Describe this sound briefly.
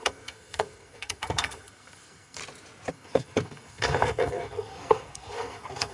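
Irregular clicks, taps and short scrapes of hands and a tool working the outer case off a Sony TC-TX333 cassette deck.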